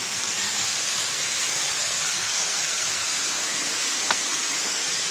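Steady rush of waterfall water tumbling down a hill stream, with a single light tap about four and a half seconds in.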